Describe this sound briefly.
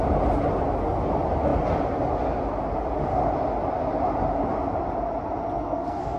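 Singapore MRT train heard from inside the car while running.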